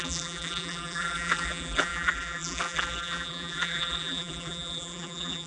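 Bush ambience: a steady, rapidly pulsing high insect trill throughout, with three short bursts of harsh bird calls between about one and four seconds in, and a few sharp clicks.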